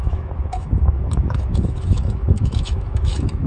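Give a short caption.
Seashore ambience: a low, uneven rumble with many scattered small clicks and scrapes throughout.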